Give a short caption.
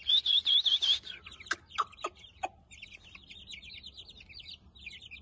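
Flock of young aseel chicks cheeping, with many short, high peeps.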